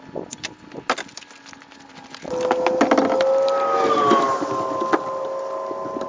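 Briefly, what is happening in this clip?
Framing work on a wooden house frame: scattered knocks and clatter of lumber and ladders, with two sharp bangs.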